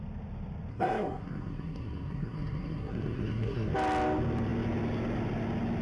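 Locomotive air horn sounding two short blasts about three seconds apart, over the steady low rumble of a train that slowly grows louder.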